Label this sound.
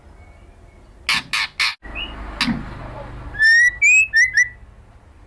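white-rumped shama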